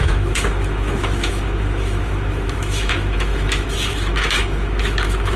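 A soft thump about a quarter of a second in as a body drops back onto a bed, followed by scattered light rustles and clicks of paper pages being handled.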